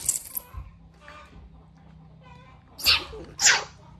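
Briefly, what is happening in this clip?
Baby monkeys sucking milk from plastic feeding bottles.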